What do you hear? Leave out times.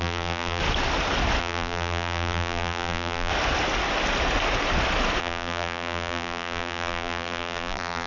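Steady rushing of river water, stepping up and down in level at several cuts.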